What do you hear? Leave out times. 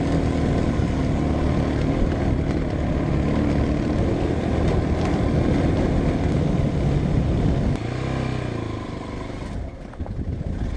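Ronco X-Terra 250cc trail motorcycle engine started and ridden off, running under throttle with its pitch rising and falling.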